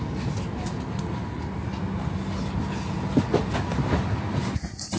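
Steady low rumble of airliner cabin noise with a faint low hum, scattered light clicks and rubs over it, and a brief drop in level near the end.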